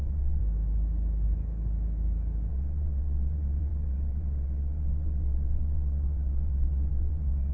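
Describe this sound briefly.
2011 BMW 328i xDrive wagon's 3.0-litre straight-six idling steadily at about 1,100 rpm, the raised idle of a cold start, heard from inside the cabin as a low drone.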